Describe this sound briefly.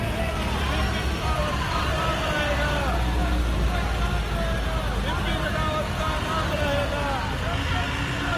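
Convoy of army trucks driving slowly past, their engines a steady low rumble, under the chatter of many onlookers' voices.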